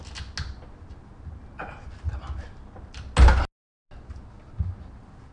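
A rubber breather hose being twisted and worked off its fitting on the valve cover of a Mitsubishi Evo X engine: faint creaking, rubbing and handling, with one louder knock about three seconds in. The hose is stuck on, heat-sealed to the fitting.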